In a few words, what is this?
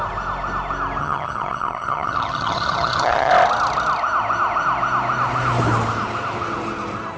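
police siren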